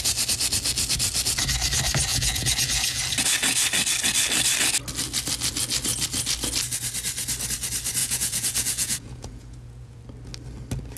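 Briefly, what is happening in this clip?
Steel wire brush scrubbing the rusty threaded screw and jaw parts of an FPU bench vise in degreaser water, degreasing and de-rusting them.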